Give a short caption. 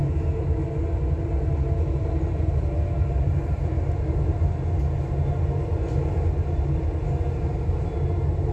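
Electric Dubai Metro driverless train running along elevated track, heard from inside the carriage: a steady low rumble with a hum of several steady tones over it.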